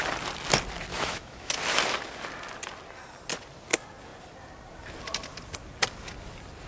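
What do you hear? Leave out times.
Dome tent fabric rustling and crinkling as it is handled, in repeated swells, with many sharp clicks and knocks of the tent poles and their clips.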